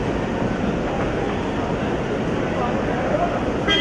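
Busy hubbub of several voices over a steady vehicle rumble around a waiting SUV. Near the end comes a short, sharp ringing clink.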